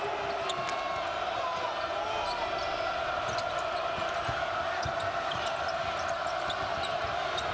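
Arena crowd din during live basketball play, with a basketball bouncing on the hardwood court and a few short sneaker squeaks about a half to two and a half seconds in.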